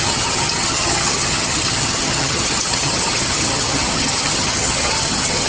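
Steady frying sizzle from minced meat cooking in a frying pan, a soft even hiss.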